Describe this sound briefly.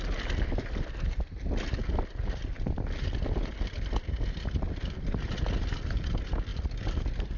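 Wind buffeting the microphone of a camera on a downhill mountain bike at speed, with the steady rattle of the bike and the tyres over a dry dirt trail and many small knocks from bumps and gravel.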